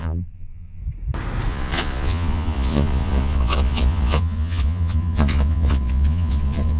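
Refuelling at a gas pump: a fuel cap is unscrewed and a metal pump nozzle clicks and clatters into the vehicle's filler neck, with many short sharp clicks over a steady low rumble.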